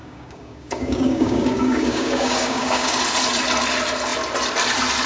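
Lamosa Vienna Flux flushometer toilet flushing a bowl packed with toilet paper: a sudden rush of water about half a second in, running steadily and loudly as it clears the paper.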